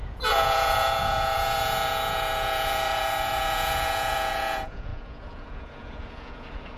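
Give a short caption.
Steam locomotive of a narrow-gauge train running with a rushing hiss and rumble.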